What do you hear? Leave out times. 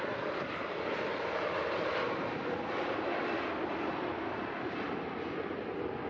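Wide-body jet airliner's engines.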